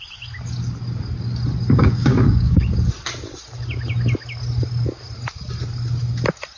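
Light clicks and knocks of kitchen handling, a steel bowl and utensils, with one sharp knock about two and a half seconds in, over a steady high insect trill from crickets and a low rumble that comes and goes.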